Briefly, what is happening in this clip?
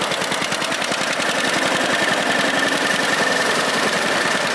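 John Deere 60's two-cylinder engine running at idle with its rapid, even popping exhaust beat.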